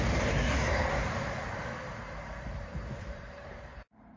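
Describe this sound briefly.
Express passenger trains running through a station at speed, one after another: each passes as a loud rush of wheel and rail noise that swells and fades.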